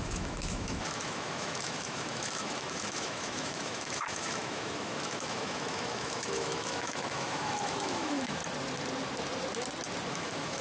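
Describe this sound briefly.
Cardstock paper crinkling and crackling in short, irregular bursts as a narrow strip is rolled and folded back by hand.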